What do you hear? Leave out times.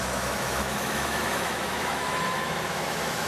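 Irish Rail 2700 Class 'Arrow' diesel railcars running past at close range: a steady low diesel engine drone with wheel-on-rail noise.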